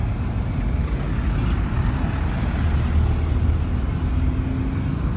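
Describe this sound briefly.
Continuous road traffic at a busy junction: the engines of motorcycles, scooters and cars running and passing, with a few short horn beeps.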